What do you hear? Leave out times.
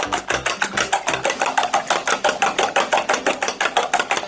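Raw eggs being beaten by hand in a stainless steel bowl.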